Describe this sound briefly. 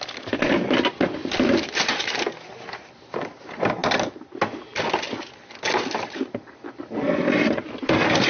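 Irregular clattering and clinking of hard objects being handled and set down, with knocks and scrapes at uneven intervals.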